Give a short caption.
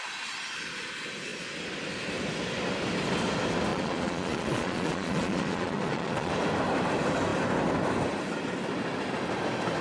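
Freight cars of a CSX mixed freight train (covered hoppers, tank cars, boxcars) rolling past close by: steady noise of steel wheels running on the rails.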